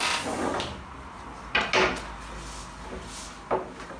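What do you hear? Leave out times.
Long thin wooden rolling pin (oklava) rolling out yufka dough on a glass tabletop: repeated irregular rolling and rubbing strokes, with a few sharp knocks of wood against glass.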